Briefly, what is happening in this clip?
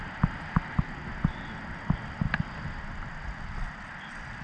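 Steady low background rumble.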